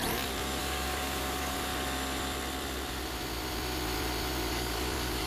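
Sears Craftsman belt-drive air compressor switched on about a third of half a second in, its motor and pump then running steadily with a high whine on its new drive belt as it builds tank pressure.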